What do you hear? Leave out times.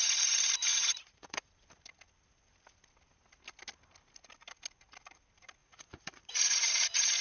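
Cordless drill running in two short bursts of high whine, each made of a few quick trigger pulls.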